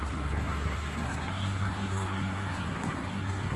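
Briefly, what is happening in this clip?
Wind buffeting the microphone outdoors.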